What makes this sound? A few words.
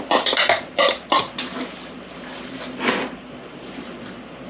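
food chopper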